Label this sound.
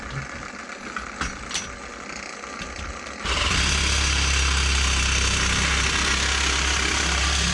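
power tool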